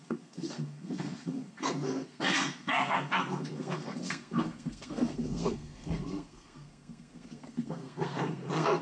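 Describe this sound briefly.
Two Belgian Malinois puppies play-fighting.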